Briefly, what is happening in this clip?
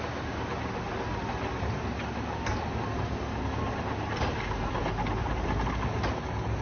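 Heavy diesel earthmoving machinery, a bulldozer and dump truck, running steadily under load, with a few short knocks now and then.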